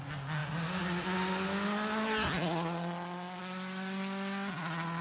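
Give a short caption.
Rally car engine running hard.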